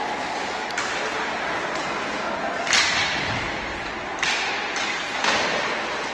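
Ice hockey play in an arena rink: skate blades scraping the ice and sticks and puck striking, four sharp scrapes or hits a second or two apart, the loudest about two and a half seconds in, over a steady murmur of spectators.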